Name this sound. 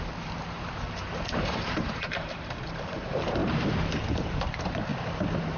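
fish on deck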